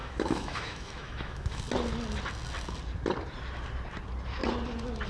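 Tennis ball struck by racquets in a baseline rally: four sharp hits, about one every second and a third, the first followed at once by a second knock.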